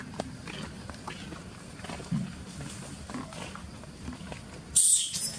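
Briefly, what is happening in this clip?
Soft crackling and rustling of dry leaf litter as macaques move and forage.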